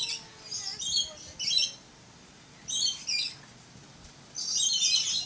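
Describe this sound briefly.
Red-collared lorikeets calling.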